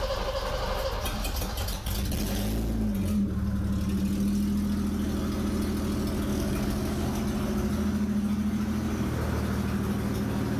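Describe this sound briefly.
BMW E30's M20 straight-six on its first start after a timing belt replacement.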